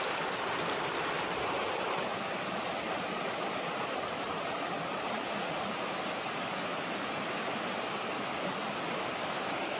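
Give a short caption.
Stream water running steadily, an even rushing.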